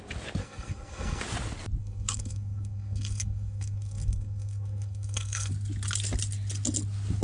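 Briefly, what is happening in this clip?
Metal clicks, rattles and scrapes of pliers and a crankbait's treble hooks as a smallmouth bass is unhooked on a boat's deck.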